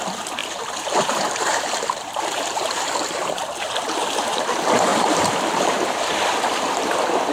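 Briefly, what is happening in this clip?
Sea water sloshing and lapping among shore rocks close to the microphone: a steady wash with small irregular splashes.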